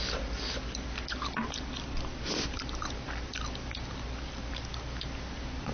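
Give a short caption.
Close-miked eating: chewing and mouth sounds, with scattered sharp clicks and taps from chopsticks against the dishes.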